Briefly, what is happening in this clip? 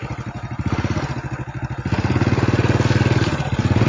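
Small motorcycle engine running at low speed while being ridden slowly over a dirt track, its sound swelling and easing several times as the throttle is opened and eased off.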